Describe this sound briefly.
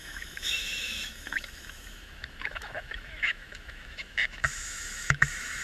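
Scuba diver breathing through a regulator underwater.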